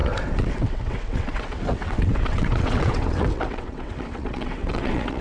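Wind buffeting the microphone over a mountain bike's tyres and frame rattling and knocking across a dirt trail at speed, easing off about three and a half seconds in.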